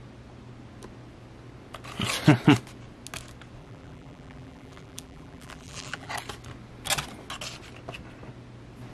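Small plastic blister-card toy package handled and turned over in the hands: a crinkle and rustle of the plastic bubble and card about one and a half seconds in, the loudest sound, then scattered light clicks and scrapes of fingers on the card.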